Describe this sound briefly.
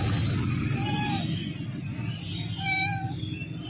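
Kitten mewing.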